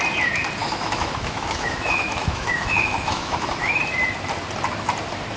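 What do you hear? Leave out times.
Steady rain with drops ticking on hard surfaces.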